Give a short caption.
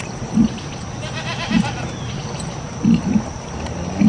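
Kunekune sow giving short, low grunts, about five spaced irregularly, as her piglets suckle.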